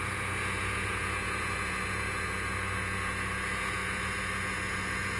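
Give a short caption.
Paramotor engine and propeller running steadily in flight.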